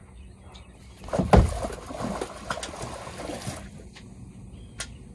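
A large blue catfish released over the side of a boat into the lake: a loud splash about one and a half seconds in, followed by a couple of seconds of splashing water that dies away.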